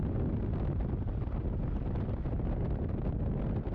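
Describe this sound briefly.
Motorcycle engine running at a steady cruise, with heavy wind noise buffeting the microphone.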